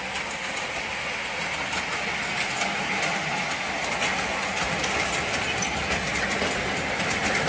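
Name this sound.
miniature train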